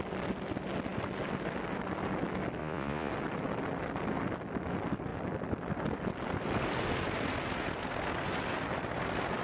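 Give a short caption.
Outboard motor of a G3 HP180 bass boat running at high speed, a steady engine drone under heavy wind buffeting on the microphone.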